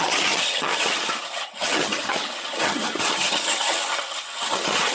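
Packaging being handled: paper and plastic rustling and crinkling, with a few sharp clicks, as items are pulled out of a shipping box.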